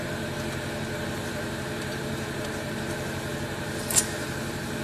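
A steady mechanical hum underneath, with a single short metal clink about four seconds in, made while the timing-belt idler pulley of a VW TDI engine is being undone by hand.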